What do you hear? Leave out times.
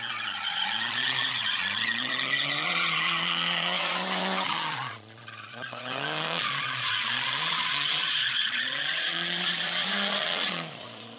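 Nissan 240SX coupe drifting: the engine is held at high revs.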